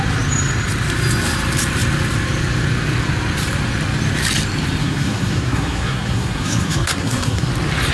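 Steady low outdoor rumble with a few short, faint clicks and rustles scattered through it; no animal calls stand out.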